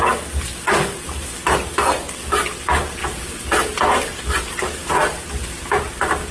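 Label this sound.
spoon in pan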